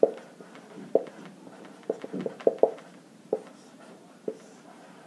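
Marker pen writing on a whiteboard: a string of short, irregular strokes and taps as letters are written and a box is drawn, the loudest cluster about halfway through.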